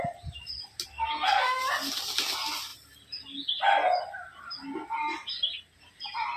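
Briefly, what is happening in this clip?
Chickens and roosters calling on and off.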